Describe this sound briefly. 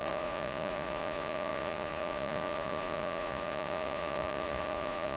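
Cooling fans of a GPU mining rig running steadily: an even whir with a steady mid-pitched whine in it.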